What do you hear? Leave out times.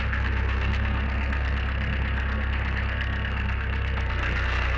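Case 580 backhoe's engine running steadily while its hydraulics work the rebuilt outrigger ram.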